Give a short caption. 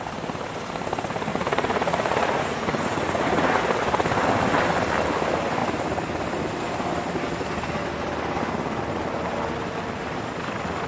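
Several military helicopters flying low overhead in formation.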